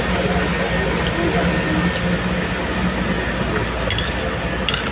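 A metal spoon clinking twice against a ceramic bowl near the end, under a second apart, over a steady low background hum.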